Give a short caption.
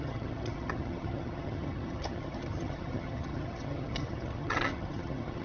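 Handling sounds of headphones being pushed into a small clip pouch on a bag's handle: scattered light clicks and rustles.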